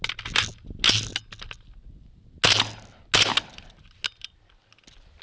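Two sharp gunshots about three-quarters of a second apart, near the middle, after a few smaller clacks and rattles in the first second or so.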